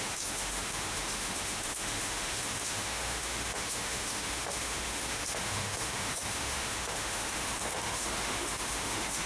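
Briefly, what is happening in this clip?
Steady rain falling on wet paving and into a stainless steel bowl of water: an even hiss scattered with many sharp ticks of single drops.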